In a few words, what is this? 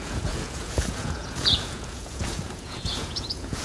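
footsteps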